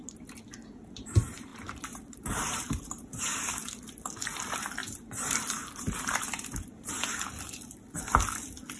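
Hand mixing chicken pieces into a thick, wet coating of corn flour and flour in a steel bowl: faint, irregular wet squelching with a few sharp clicks.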